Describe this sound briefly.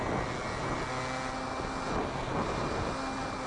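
On-board sound of a Robbe Cessna Cardinal radio-controlled model airplane in flight. Its motor and propeller give a steady high whine that shifts a little in pitch now and then, under heavy wind rush on the on-board camera's microphone.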